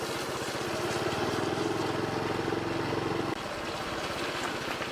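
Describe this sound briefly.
Honda Super Cub 110's single-cylinder four-stroke engine running under way.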